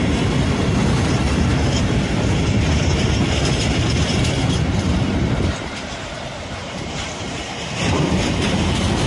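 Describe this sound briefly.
Freight train of bogie tank wagons passing close by: a steady rumble and clatter of steel wheels on the rails.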